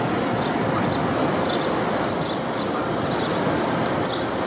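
Steady city street noise with small birds chirping in short, high, repeated notes.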